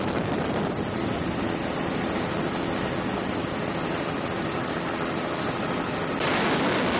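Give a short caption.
Steady, loud helicopter engine and rotor noise heard from aboard the aircraft, a dense even rush with no breaks.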